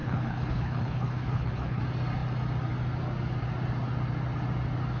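Steady low mechanical hum over a wash of outdoor city noise, unchanging throughout.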